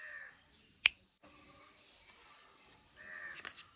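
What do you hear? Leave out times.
Crows cawing repeatedly.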